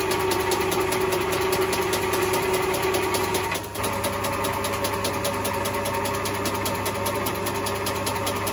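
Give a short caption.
Metal-working lathe running steadily, its motor and gearing humming as it turns a plastic pipe against the cutting tool, which is turning a groove into the pipe.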